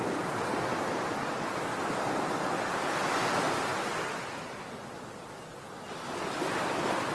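Ocean surf washing onto a beach. A wave swells and breaks about three seconds in, there is a short lull, and the next wave comes in near the end.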